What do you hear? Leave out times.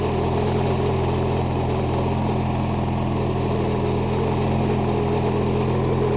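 MTD lawn tractor engine running steadily.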